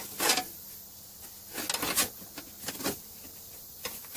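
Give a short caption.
Car window regulator and motor assembly clanking and scraping against the sheet-metal inside of a Suzuki Forenza door as it is worked out through the access slot.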